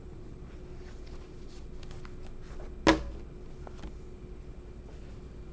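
Room tone with a steady low hum and a few faint clicks, broken once, a little past the middle, by a single sharp knock.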